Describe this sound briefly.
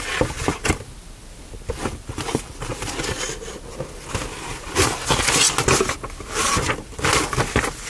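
Cardboard box and plastic packaging being handled: irregular rustling, crinkling and scraping with occasional sharp taps as the box is opened and the paper instruction manual lifted out.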